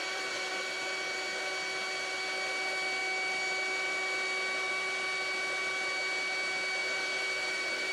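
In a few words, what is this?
air pump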